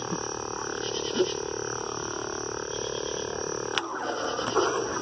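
Two heavy-grade stunt lightsaber blades strike once with a sharp crack about three and a half seconds in, followed by about a second of rough noise. Under it runs a steady chirring and pulsing of night insects.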